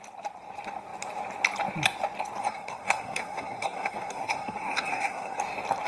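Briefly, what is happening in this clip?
Close-up wet eating sounds of octopus being slurped and chewed: many short smacks and mouth clicks over a steady background hum.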